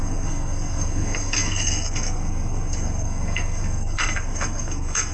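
A few sharp clinks and knocks of hard objects being handled, the loudest about four and a half seconds in, over a steady low hum.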